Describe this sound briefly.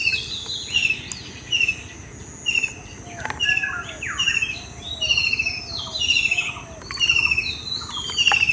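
Birds calling.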